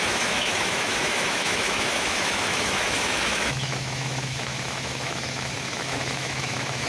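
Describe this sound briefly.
Steady rain falling on a lily pond and garden foliage, heard in several takes that cut abruptly from one to the next. One stretch has a low steady hum under the rain, and a later, louder stretch has close, distinct drips.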